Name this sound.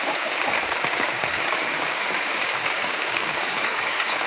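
rain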